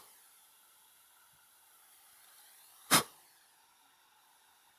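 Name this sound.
clicks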